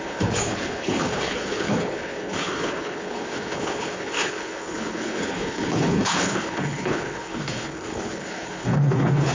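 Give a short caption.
Scattered clicks and knocks of plastic and metal parts as a split air-conditioner indoor unit and its mounting plate and pipes are handled, over a steady background hum.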